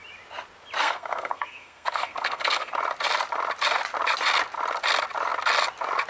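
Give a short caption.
Skew chisel cutting a maple spool on a pole lathe.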